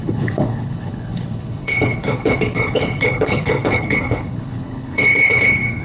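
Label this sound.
spoon in glass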